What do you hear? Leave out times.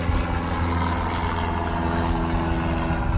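Boeing 757 freighter's twin turbofan engines at climb power as the jet climbs away: a loud, steady rumble with whining tones that sweep slowly downward.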